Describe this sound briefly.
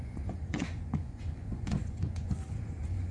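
Irregular knocks and clicks of hard plastic and metal being handled: a plastic refrigerator shelf frame and a metal rod being pressed into its glued groove on cardboard. They come at uneven intervals.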